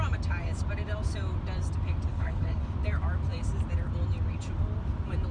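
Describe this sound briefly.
Steady low rumble of engine and tyre noise heard from inside a vehicle cabin at highway speed, with quiet talking over it.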